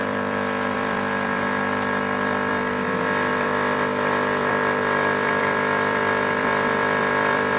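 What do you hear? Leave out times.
An illy capsule espresso machine's vibration pump humming steadily while a shot brews, a steady buzzing tone with many overtones. It cuts off abruptly as the shot ends.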